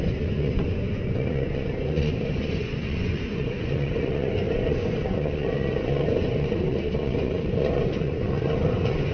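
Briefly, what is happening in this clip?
Intamin Swiss Bob bobsled coaster car climbing its lift hill.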